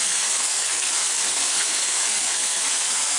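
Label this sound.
waterfall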